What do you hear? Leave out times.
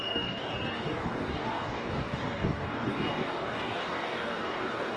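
City street noise.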